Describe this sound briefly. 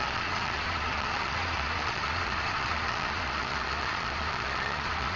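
A heavy engine running steadily, with a low rumble that swells and drops irregularly.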